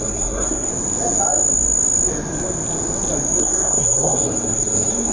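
A chorus of night insects, crickets by its sound, chirring in one steady, high-pitched trill.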